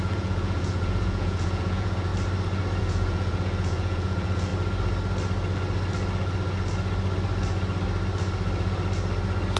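A steady low machine hum, like a motor or air conditioner, with faint regular ticks about every three-quarters of a second. One sharp click comes near the end.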